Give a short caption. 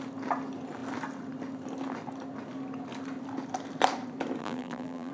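People eating panipuri: crisp puri shells crackling in the mouth, wet slurps of the filling water and chewing, in scattered short bursts over a steady low hum.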